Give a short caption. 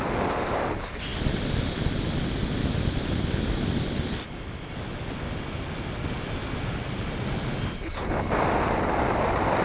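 Airflow rushing over the microphone of a model plane's onboard camera in flight, a dense hiss that swells and eases.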